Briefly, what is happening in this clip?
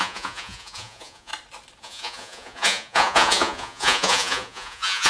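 Packaging being opened and handled.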